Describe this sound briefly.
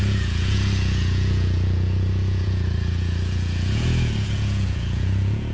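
BMW GS adventure motorcycle pulling away and being ridden slowly around a cone course.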